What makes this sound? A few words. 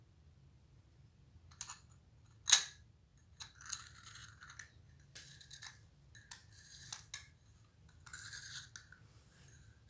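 metal scraping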